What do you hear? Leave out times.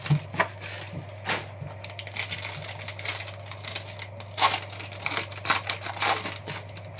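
Hands opening a trading-card box and handling its wrapper and cards.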